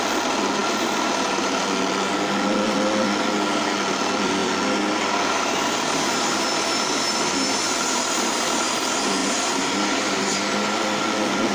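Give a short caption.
Small benchtop wood lathe running steadily with a motor hum.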